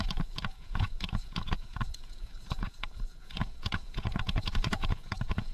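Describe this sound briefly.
Mountain bike clattering along a dirt singletrack: a dense run of knocks and rattles as the bike goes over roots and rocks, over a steady low rumble of tyres on dirt.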